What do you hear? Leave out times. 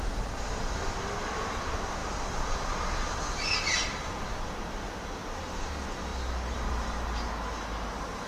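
Merchant Navy class steam locomotive 35028 Clan Line running light engine at low speed, with a low rumble.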